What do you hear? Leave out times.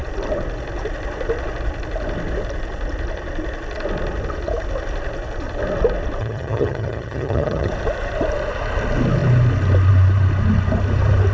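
Underwater sound picked up by a submerged camera.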